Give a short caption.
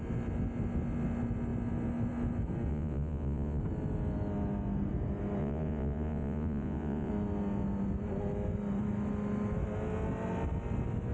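Honda CBR1000RR inline-four engine running under way, its pitch rising and falling again and again with the throttle, over a steady rush of wind.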